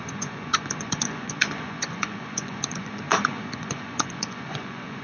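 Typing on a computer keyboard: a quick, uneven run of key clicks, one noticeably louder about three seconds in. The typing stops for the last second or so.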